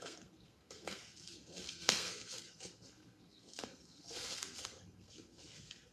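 Scissors snipping and bubble-wrap plastic crinkling as the wrapping around a box is cut and pulled open: a string of short, sharp clicks and rustles, the loudest about two seconds in.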